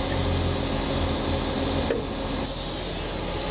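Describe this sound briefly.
Heavy wrecker's engine running.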